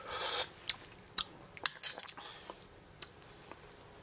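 A brief slurp of tea from a spoon, then several light clinks of a metal measuring spoon against a small glass cup of milk tea.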